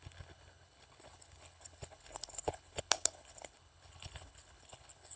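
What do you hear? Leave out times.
A paintbrush scraping pressed eyeshadow out of a palette, with stretches of scratchy hiss as the powder crumbles. Several sharp clicks of the brush knocking against the palette cut in.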